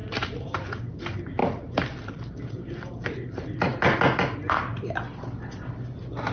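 Metal spoon stirring and scraping a moist cracker salad in a plastic bowl: scattered clicks and scrapes, with a quick run of louder knocks against the bowl about three and a half seconds in.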